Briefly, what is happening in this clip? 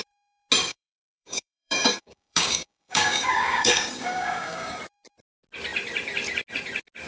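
A person chewing food close to the microphone.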